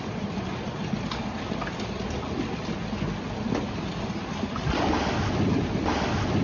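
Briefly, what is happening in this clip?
Water trickling and splashing steadily into a concrete crocodile pool, with a few sudden splashes from the crocodiles.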